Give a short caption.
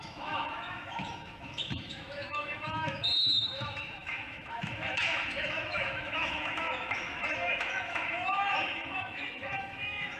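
Basketball bouncing on a hardwood gym court amid players' and spectators' voices, all echoing in the gym.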